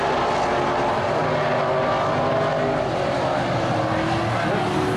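Several vintage modified race car engines running at racing speed around a short oval, a loud steady blend of engine notes. Pitches shift up and down as the cars work through the turns, with a rise near the end.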